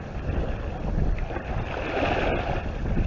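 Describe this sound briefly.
Steady outdoor noise of moving river water with wind buffeting the microphone.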